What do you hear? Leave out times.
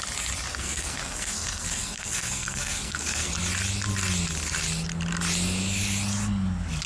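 Aerosol spray-paint can hissing as white paint goes onto a concrete wall in long strokes.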